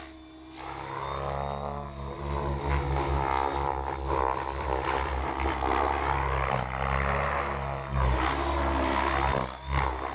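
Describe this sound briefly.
Mikado Logo 690 SX electric RC helicopter flying aerobatics. Its main rotor, spinning at about 2050 rpm, gives a steady low buzz, and the pitched whine from the rotor and motor rises and falls as the helicopter swoops about.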